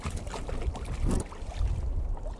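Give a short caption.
Sea water sloshing and dripping as a plaice is scooped into a landing net and lifted out beside a kayak. Scattered knocks and clicks of the gear being handled run over a low rumble.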